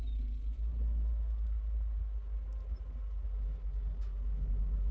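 Steady engine and road rumble heard from inside the cab of a small truck while it is being driven.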